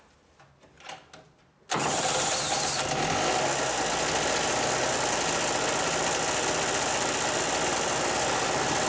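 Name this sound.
generator engine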